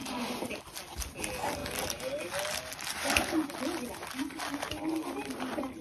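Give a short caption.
A wolfdog making short, wavering whines and grumbles over and over, with plastic wrap crinkling as it noses wrapped wild boar meat.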